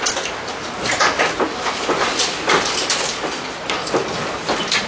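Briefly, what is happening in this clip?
Snow crab legs and shrimp being cracked and peeled by hand: a run of small, irregular shell crackles and clicks.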